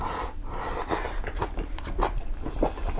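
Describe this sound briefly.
Two people eating at a table: close-up chewing, biting and crunching of food, with irregular clicks of chopsticks against porcelain bowls.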